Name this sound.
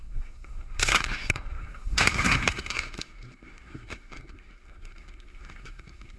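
grass rustling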